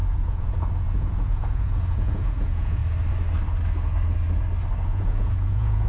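Steady low rumble inside the cab of a 1993 Ford F-150 on the move, its 300 inline-six engine running under the noise of the tyres on a gravel road. The low drone shifts slightly near the end as the truck turns off.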